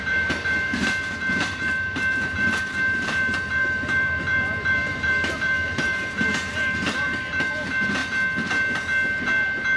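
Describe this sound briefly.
Amtrak Superliner passenger cars rolling past with a low rumble and clicking of wheels on rail, while a grade-crossing bell rings in a steady, even rhythm throughout.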